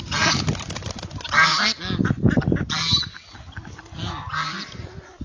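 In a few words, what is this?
goose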